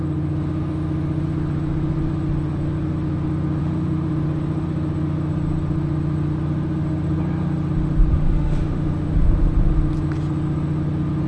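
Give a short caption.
A steady low engine hum.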